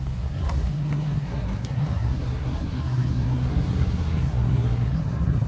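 A motor running steadily: a low rumble with a droning hum that swells slightly in the second half, with a couple of faint clicks about half a second in.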